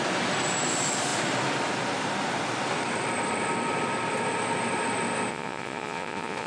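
Oxy-fuel welding torch flame burning with a loud, steady rushing hiss that starts abruptly and eases off slightly toward the end.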